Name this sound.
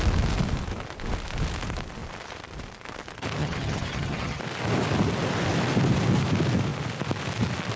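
rain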